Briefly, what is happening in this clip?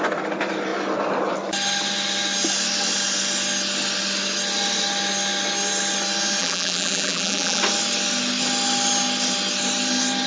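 An electric power tool working wood, running steadily with a motor hum under a steady hiss.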